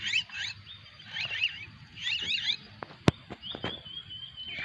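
Javan myna (jalak kebo) nestlings squealing from inside their burrow in an earth bank as a hand reaches in for them. Short bursts of wavering high calls come about once a second, then one held high note near the end, with a sharp click about three seconds in.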